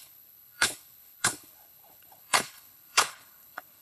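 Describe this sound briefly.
Meat cleaver chopping raw beef ribs on a thick wooden chopping block.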